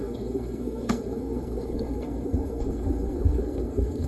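Aquarium aeration bubbling steadily, air from airline tubing rising through the tank water, over a low hum. A single sharp click about a second in.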